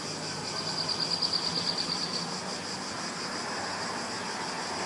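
Cicadas singing in the trees: a high, rapidly pulsing buzz that swells louder about half a second in and eases back about two seconds in, over a faint steady hiss.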